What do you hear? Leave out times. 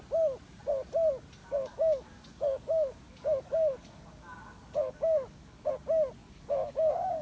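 Turtle dove cooing.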